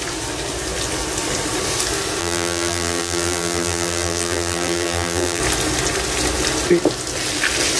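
Chopped onions and garlic cloves sizzling in hot oil in a frying pan, a steady crackling hiss. About six and a half seconds in, a wooden spatula knocks against the pan a few times as the stirring starts.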